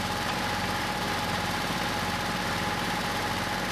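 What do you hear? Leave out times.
Kubota L3400 compact tractor's engine idling steadily, with a constant whine above the running note.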